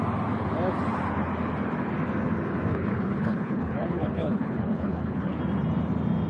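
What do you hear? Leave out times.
Road traffic passing on a highway.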